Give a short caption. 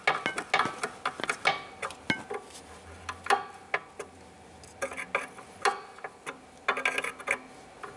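Irregular sharp metal clicks of a 10 mm open-end wrench being set on and swung against a brake line fitting, unscrewing it from a rear brake hose a short turn at a time.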